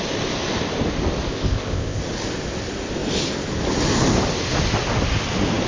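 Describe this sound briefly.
Sea swell surging and breaking against coastal rocks.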